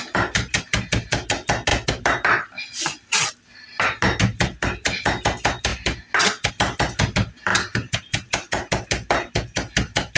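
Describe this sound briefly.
Chef's knife rock-chopping fresh parsley on a bamboo cutting board.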